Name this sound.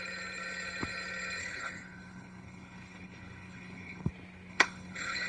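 telephone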